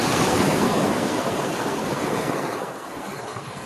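Ocean surf: a single wave washing in, a rushing noise that swells to its loudest within the first second and then slowly fades as it recedes.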